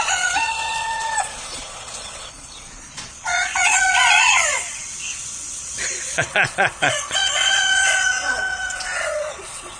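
Rooster crowing three times in long, drawn-out crows: a crowing recording played from a mobile phone, and the live pet rooster answering it. A quick run of four short, sharp sounds comes between the second and third crows.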